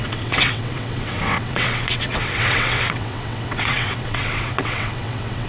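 Small handling sounds on a desk: a few sharp clicks and several short scratchy rustles, over a steady low hum.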